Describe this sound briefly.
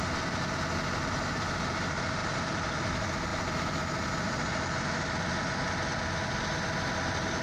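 John Deere 9330 four-wheel-drive tractor's six-cylinder diesel engine running steadily while pushing corn silage across the pile with a front push blade, heard close up from a camera mounted on the tractor.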